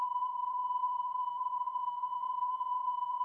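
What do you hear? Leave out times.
Steady single-pitch test tone.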